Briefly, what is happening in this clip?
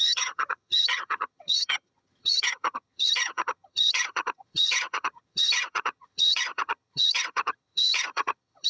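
Grey francolin calling.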